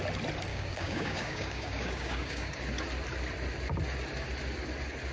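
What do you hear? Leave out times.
Kayak paddle strokes on calm canal water: blades dipping and water dripping.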